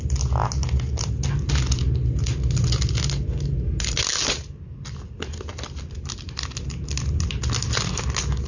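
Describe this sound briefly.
Clear plastic sleeve crinkling and rustling as plastic binder index sheets are handled and slid out of it.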